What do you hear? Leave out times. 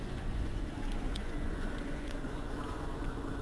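Mercedes-Benz Citaro city bus engine idling steadily while the bus stands at a stop, with a few sharp clicks over it.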